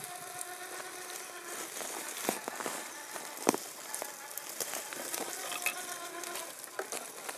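Traxxas TRX-4 G500 RC crawler crawling over dry leaf litter and twigs: the brushless motor whines steadily in two stretches, with the crackle of leaves and sharp snaps of twigs under the tyres.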